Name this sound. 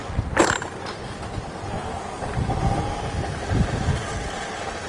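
wind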